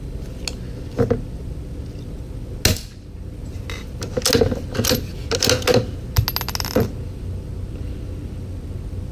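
A single sharp suppressed shot from a Savage MKII FV-SR .22LR bolt-action rifle with a home-built Form 1 suppressor, firing a subsonic Gemtech Silencer Subsonic round, about two and a half seconds in. About a second and a half later comes a run of metallic clicks and clatter lasting about three seconds as the bolt is worked to eject the case and chamber the next round.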